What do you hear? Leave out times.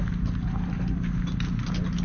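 Outdoor ambience of irregular sharp taps and clicks, likely footsteps, with faint voices of people nearby, over a steady low hum.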